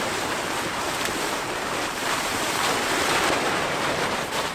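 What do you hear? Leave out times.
Blue plastic tarp crinkling and rustling loudly as it is pulled off and dropped.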